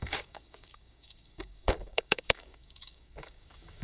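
Hard fishing lures clicking and clattering against each other and a clear plastic tackle box as someone rummages through its compartments. There are irregular sharp clicks, busiest around the middle.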